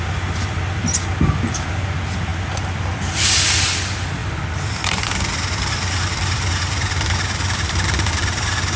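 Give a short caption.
Handheld power tool spinning a rubber eraser wheel against painted fibreglass, rubbing off leftover mask glue.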